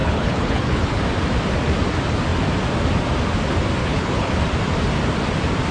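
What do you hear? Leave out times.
River rapids rushing over and between large boulders: a steady, loud whitewater rush.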